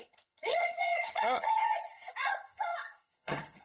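Young girls' excited voices, then a single thunk about three and a half seconds in.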